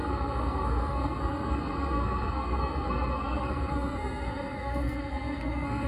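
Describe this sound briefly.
Webasto Thermo Top C coolant heater running steadily as it warms up: an even whine of its fan motor over a low rumble.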